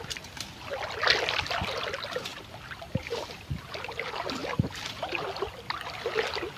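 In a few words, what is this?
water splashing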